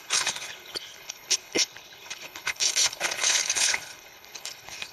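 A folding golf trolley being opened out: sharp clacks from its metal frame and wheels just after the start, then a louder burst of clattering about three and a half seconds in as it is set up on the gravel.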